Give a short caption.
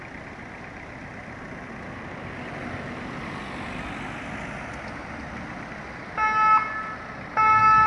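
Traffic and engine noise grows slowly louder.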